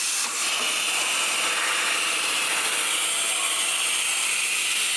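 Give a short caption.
CNC plasma torch cutting stainless steel sheet: a loud, steady hiss.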